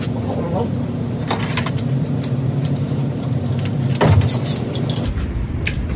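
Hand tools working on a bare engine block: scattered metal clicks and clinks, a heavier clunk about four and a half seconds in, and a quick run of clicks near the end, over a steady low hum.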